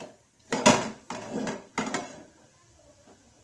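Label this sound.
spoon and pan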